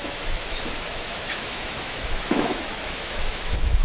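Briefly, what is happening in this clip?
Wind buffeting the microphone: a steady rushing hiss with low rumbling gusts.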